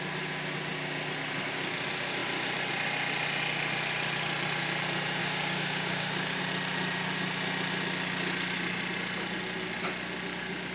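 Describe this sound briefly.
Steady mechanical hum of a running machine, holding several even tones.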